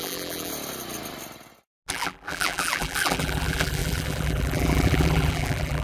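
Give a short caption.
Lawn-Boy EasyMulch two-stroke mower engine being pull-started.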